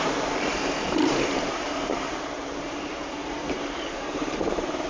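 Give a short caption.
Motorcycle engine accelerating hard, loud and close, its pitch climbing and dropping back several times as it shifts through the gears.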